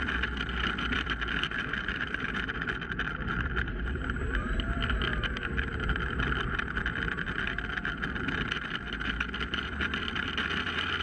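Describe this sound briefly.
Small propeller plane rolling on pavement, heard from a camera mounted under it: engine and propeller running under a steady rush of wind and tyre noise, with many small ticks.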